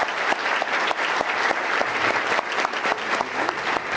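Audience applauding: many hands clapping, a dense, steady patter of claps.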